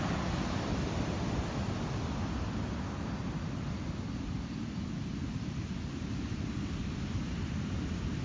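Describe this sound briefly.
Steady wind rumble on the microphone over the wash of surf breaking on a beach.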